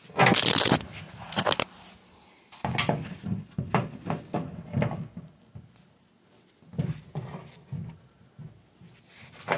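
Steel pedal wrench being fitted onto a bicycle pedal and worked to loosen it from the crank arm: irregular clusters of metal clicks, knocks and scrapes mixed with the rub of gloved hands, with the loudest, a scraping rustle about a second long, near the start.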